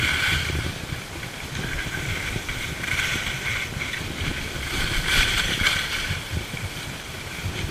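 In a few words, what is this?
snow scraping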